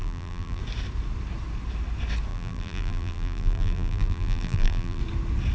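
Wind rumbling on the microphone, with a few faint clicks.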